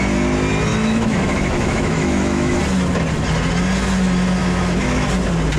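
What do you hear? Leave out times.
Rally car's engine heard from inside the cabin at racing speed, climbing in pitch under throttle and dropping back again and again through gear changes and braking.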